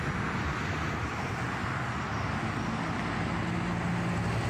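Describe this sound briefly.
Road traffic passing below on a multi-lane boulevard: a steady rumble of truck and car engines and tyres.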